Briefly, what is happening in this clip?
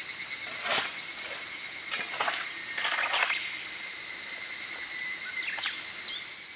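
Higurashi evening cicadas calling in a steady, high-pitched chorus at dusk.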